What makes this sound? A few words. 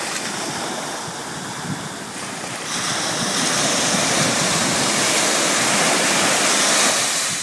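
surf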